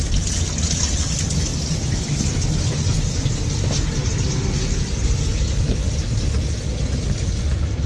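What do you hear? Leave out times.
Water running from a utility-sink faucet into the basin, draining the water lines after the supply valves are shut, over a steady low rumble.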